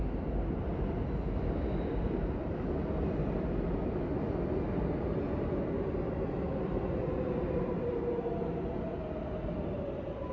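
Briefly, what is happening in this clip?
New York City subway train on the J/Z line coming into an underground station, with a loud steady rumble of wheels on rail.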